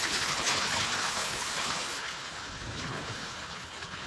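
Toyota 4Runner's tyres ploughing through a muddy puddle, water splashing and sloshing. The splash is loudest in the first two seconds and eases off, with a lower rumble in the second half.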